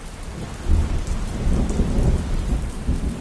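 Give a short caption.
Thunder rolling over steady rain.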